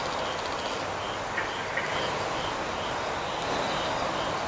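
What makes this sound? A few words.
insect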